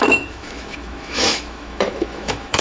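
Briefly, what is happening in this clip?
Scattered light clicks and knocks of kitchen containers, measuring spoons and jars being handled and set down on a countertop.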